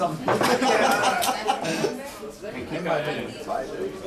Schwäbisch Gmünd, Germany - Gmuend Tech Student Lounge